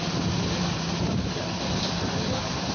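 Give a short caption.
Intercity Express passenger train running.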